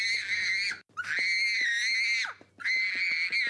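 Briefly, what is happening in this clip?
A small boy screaming in a tantrum: four long, very high-pitched shrieks one after another, with a short breath between each.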